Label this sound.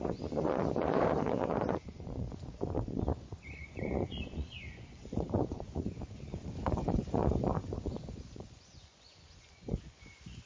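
wind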